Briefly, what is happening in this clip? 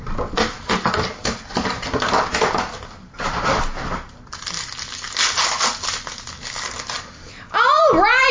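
Packaging of Topps Chrome Black baseball card boxes crinkling and tearing in irregular bursts as the boxes are unwrapped, handled and opened.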